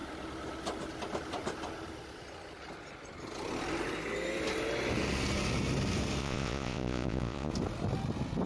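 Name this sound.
tractor engine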